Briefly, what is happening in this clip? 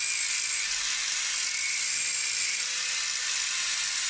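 Small electric angle grinder running steadily with a high whine as its grinding disc works on the cutters of a Stihl chainsaw chain, sharpening them.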